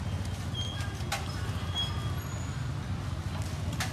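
Steady low rumble of street and market background noise, with a couple of light clicks.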